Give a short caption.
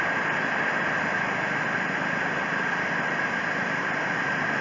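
Steady rushing of river water, an even unbroken noise with no distinct events.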